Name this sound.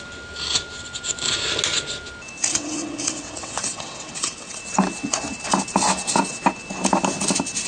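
sandpaper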